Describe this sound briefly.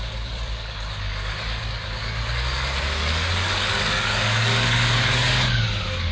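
Rear-load garbage truck's diesel engine idling steadily.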